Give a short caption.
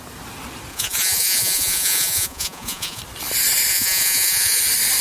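Aerosol spray-paint can spraying in two bursts.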